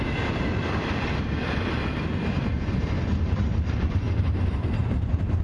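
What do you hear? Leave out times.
Double-stack container well cars of a freight train rolling past: a steady low rumble of steel wheels on the rails with frequent clicks as the wheels cross rail joints.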